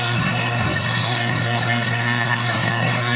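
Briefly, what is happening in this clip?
Case IH 2166 Axial-Flow combine harvester running steadily while harvesting corn.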